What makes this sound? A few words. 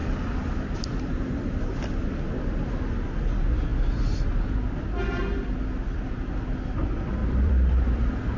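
traffic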